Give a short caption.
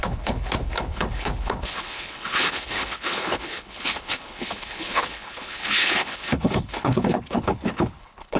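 Dry hay rustling and crackling as gloved hands grab it and pack it into a wooden wall cavity, in quick runs of crisp crackles.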